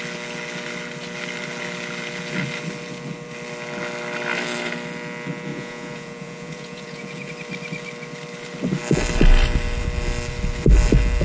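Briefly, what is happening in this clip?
High-voltage arc from a 15,000-volt supply buzzing with a steady mains hum against the terminals of a lithium AA-size cell.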